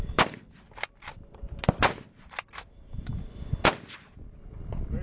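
Three shots from a Blaser R8 straight-pull bolt-action rifle, spaced roughly a second and a half apart, with lighter sharp clacks between them as the straight-pull bolt is worked back and forward for rapid follow-up shots.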